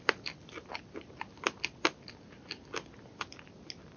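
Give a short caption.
Close-up eating sounds of a person biting and chewing a soft strawberry cream 'omelet', a sponge cake folded around whipped cream. Many short, sharp mouth clicks and smacks come at an irregular pace.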